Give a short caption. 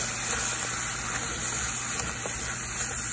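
Apple slices sizzling in melted butter in a stainless steel saucepan, stirred with a wooden spoon that knocks against the pot a few times.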